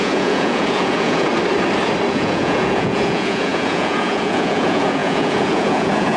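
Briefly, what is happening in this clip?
Freight train of covered hopper cars rolling past at close range: steady, loud noise of steel wheels on the rails.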